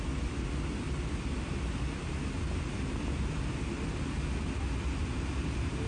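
Steady low rumble and hum inside a CityLYNX streetcar, waiting with its doors closed. Near the end a faint rising whine comes in as the car starts to pull away.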